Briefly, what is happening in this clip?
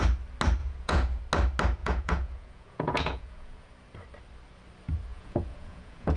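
Sharp wooden knocks as the hand-cut pieces of a Japanese interlocking wood joint are struck to seat them together.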